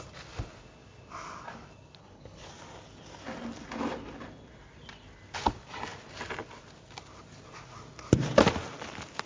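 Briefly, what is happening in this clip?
Hands crushing and crumbling balls of damp sand and cement over a tub of wet slurry: gritty crunching and crackling with scattered sharp cracks.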